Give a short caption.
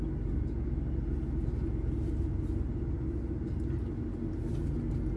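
Loaded heavy truck's diesel engine running low and steady as it creeps through potholes, heard from inside the cab, with a few faint knocks from the truck jolting in the holes.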